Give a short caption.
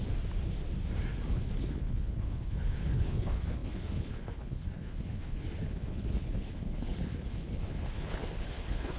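Wind buffeting the microphone of a body-worn camera, a loud, steady rumble, over the hiss of skis sliding on snow.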